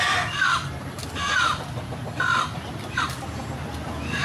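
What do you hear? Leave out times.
Domestic chickens clucking and calling.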